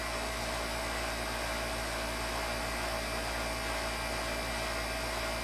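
A 1996 Intertherm R-22 central air conditioner's outdoor condensing unit running steadily, its compressor and condenser fan giving a constant hum over an even rush of air.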